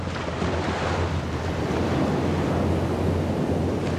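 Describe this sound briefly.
Small bay waves washing onto the beach.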